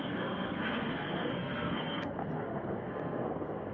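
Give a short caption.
B-52 bomber flying past with its eight jet engines running: a loud jet rush with a high whine over it, fading steadily as the aircraft draws away.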